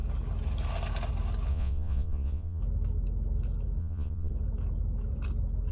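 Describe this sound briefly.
Close-up chewing and crunching of a mouthful of sub sandwich.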